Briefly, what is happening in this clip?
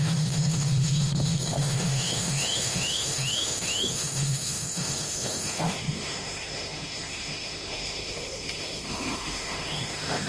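A knife cuts a peeled potato by hand into thin slices that drop into an enamel bowl.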